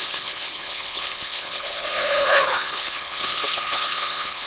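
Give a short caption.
Angle grinder running a disc against steel, with a hiss of grinding. The motor's whine repeatedly drops in pitch as the disc is pressed into the metal and climbs back as the pressure eases.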